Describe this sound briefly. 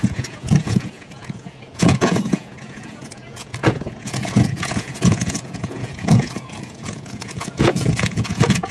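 Kitchen scissors snipping and a crab's shell knocking against a stainless-steel sink as the live crab is trimmed and scrubbed.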